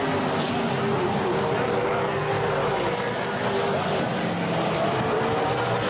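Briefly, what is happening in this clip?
Super Late Model stock car V8 engines at racing speed on a short oval, running close together, their pitch rising and falling through the turns.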